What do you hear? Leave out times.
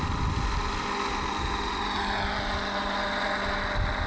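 Model helicopter engine of a 60-class Airwolf running steadily on the ground, with a steady whine over the engine note.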